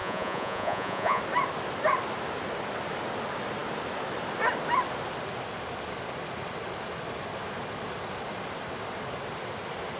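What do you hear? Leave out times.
East Siberian Laika barking.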